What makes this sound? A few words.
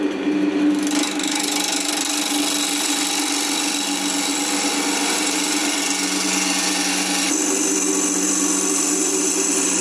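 wood lathe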